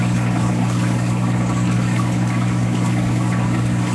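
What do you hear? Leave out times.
Saltwater aquarium's pumps humming steadily, with a constant wash of circulating water.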